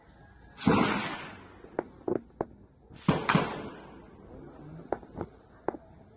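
Gunshots with echoes trailing off: one loud shot about half a second in, two more in quick succession about two and a half seconds later, and fainter single shots scattered between and after.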